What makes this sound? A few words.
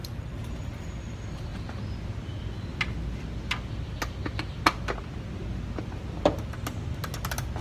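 ratchet wrench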